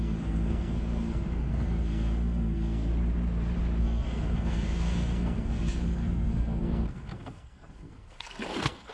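Boat motor running at a steady speed, a loud even hum of several low pitches with wind and water noise over it, cutting off suddenly about seven seconds in.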